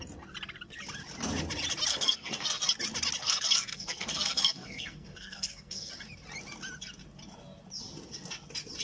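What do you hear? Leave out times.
Caged zebra finches calling and chattering: many short, repeated high calls through the whole stretch, with occasional wing flutters.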